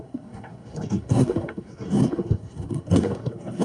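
Flat wood chisel paring shavings off a small wooden lure blank held in a vise: about five short, sharp scraping cuts at an uneven pace.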